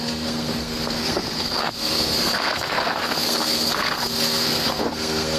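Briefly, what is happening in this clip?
Motorboat engine running steadily at cruising speed, with water rushing along the hull and wind on the microphone swelling now and then.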